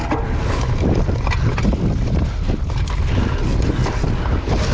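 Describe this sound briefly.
Mountain bike rattling with many short clattering knocks as it rides over small footbridges, with wind buffeting the microphone.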